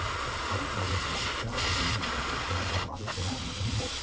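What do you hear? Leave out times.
Airbrush hissing as it sprays a white base coat, in spurts broken by brief stops.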